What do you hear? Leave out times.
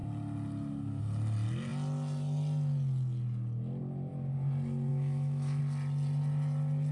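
Jet sprint boat engine running hard, loud and continuous.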